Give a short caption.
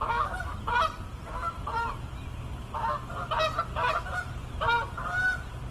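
Geese honking.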